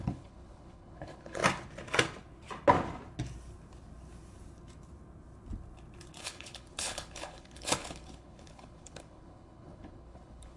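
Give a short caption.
Foil-wrapped trading-card packs being torn open and their wrappers crinkled.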